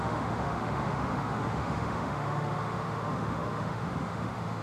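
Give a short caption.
Distant train approaching.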